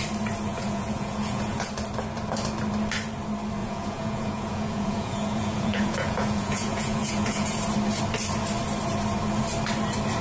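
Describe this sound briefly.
Kitchen food-preparation sounds: scattered clicks and clinks of utensils against dishes, over a steady hum.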